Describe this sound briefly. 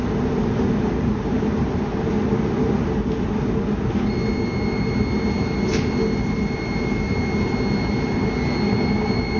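Steady rolling and running noise inside a moving X10 electric commuter train carriage.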